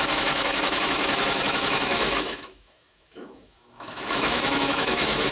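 Electric sewing machine stitching at a steady fast speed. It stops for about a second and a half, then runs again as the seam at the bag's base is backstitched.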